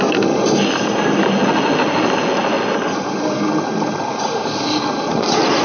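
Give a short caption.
LNER K4 2-6-0 steam locomotive and its tender rolling slowly along the track.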